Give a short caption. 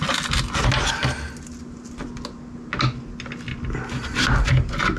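Irregular clicks, knocks and rattles of the hard plastic chassis and parts of an Arrma Typhon 3S RC buggy being handled and fitted together on a workbench, over a faint steady hum.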